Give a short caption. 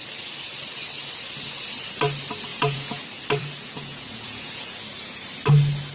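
Four sharp clicks from the gas-lighter igniter of a homemade milk-can lodong (spirit-fuelled can cannon).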